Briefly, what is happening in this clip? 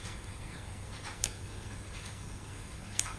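A few short, sharp computer mouse clicks.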